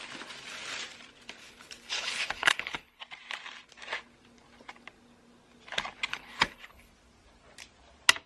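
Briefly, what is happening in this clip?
Plastic grocery packaging crinkling as it is handled: a vacuum pack of sausages and a pouch of ketchup. It comes in three long rustling bursts, with a few sharp taps in between.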